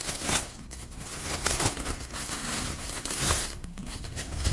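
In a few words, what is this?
plastic bag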